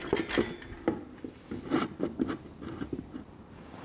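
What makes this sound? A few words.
tools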